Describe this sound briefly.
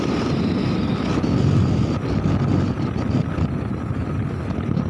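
Wind buffeting the microphone on a moving motorcycle, a dense, gusty rumble, with the motorcycle's running and a thin steady whine underneath.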